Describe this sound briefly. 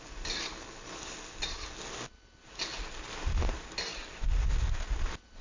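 A metal wok spatula scrapes and tosses cabbage around a wok while it sizzles over the heat. The cabbage is cooking down in a little added water. A few dull knocks of the spatula against the pan come through.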